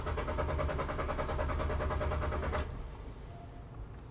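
Starter motor cranking a 2017 Nissan Sentra's engine with the fuel pump unplugged, a fast even churning that stops abruptly after nearly three seconds. A quieter low sound continues after it.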